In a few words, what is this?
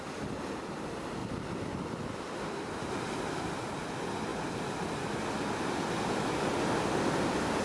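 ocean waves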